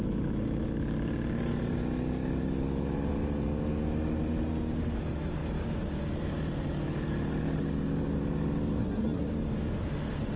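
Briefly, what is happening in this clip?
BMW R1250GS's boxer-twin engine running through an SC Project SCR-1 GT exhaust at road speed. Its note sinks and climbs in pitch several times as the throttle is rolled off and on.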